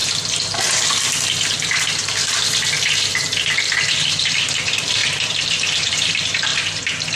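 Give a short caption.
Salmon pieces frying in hot oil in a pan: a steady crackling sizzle.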